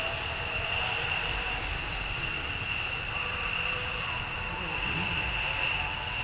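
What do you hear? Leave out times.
F-15DJ Eagle's twin turbofan jet engines at taxi power, a steady high-pitched whine over a low rumble as the fighter rolls along the taxiway.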